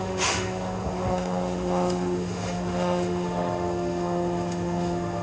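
Engine of a large RC model aircraft running steadily at a low idle on the ground, its pitch sagging slightly.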